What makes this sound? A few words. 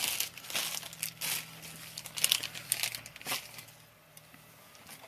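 packaging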